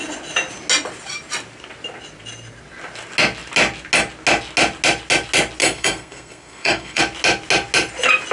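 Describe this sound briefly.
Hand forging hammer striking a red-hot steel bar on an anvil, curling the bar's end into a hook.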